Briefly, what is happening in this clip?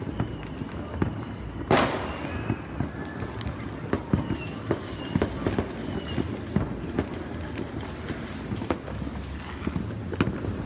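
Fireworks and firecrackers going off all over the city: a continuous scatter of pops and bangs near and far.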